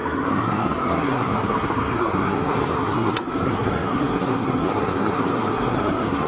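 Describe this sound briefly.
Steady road and engine noise inside a car driving at highway speed.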